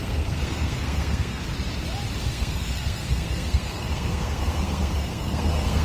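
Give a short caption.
Car engine and road noise, a steady low rumble.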